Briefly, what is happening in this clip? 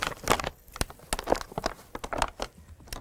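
Paper bag of flour crinkling and rustling as it is handled, in a run of irregular sharp crackles.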